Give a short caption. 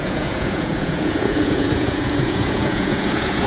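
Märklin Z-scale 4-6-0 model steam locomotive running its freight train around the layout track: a small electric motor whirring, with the rattle of the wheels on the rails.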